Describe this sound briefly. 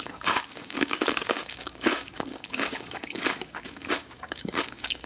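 Close-miked chewing and crunching of breaded, fried boneless chicken wings by two people, with many irregular crisp bites close together.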